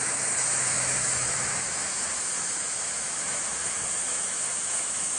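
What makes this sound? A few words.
flowing water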